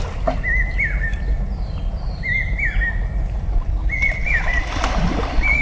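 A songbird singing the same short warbling phrase over and over, four times, about every second and a half. Under it, muddy water sloshes as metal basins scoop through the pond.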